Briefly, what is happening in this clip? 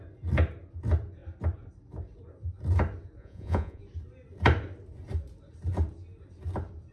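Kitchen knife chopping garlic and ginger on a wooden cutting board.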